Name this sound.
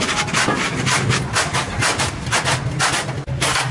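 shovel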